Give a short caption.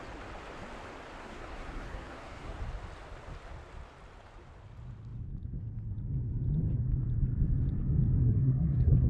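Steady rush of a fast, shallow river running over rocks.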